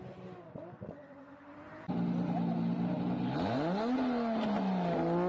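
A car engine at a distance, then, about one and a half seconds in, a loud Toyota Supra engine held at steady high revs. Its pitch dips and climbs back as it is revved up, eased off and revved again.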